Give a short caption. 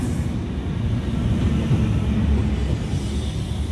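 Double-deck electric passenger train approaching and running along the platform.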